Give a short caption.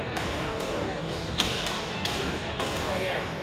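Badminton rackets hitting shuttlecocks: a series of sharp, separate hits from the rallies on several courts.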